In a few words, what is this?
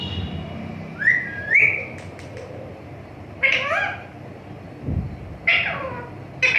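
parakeet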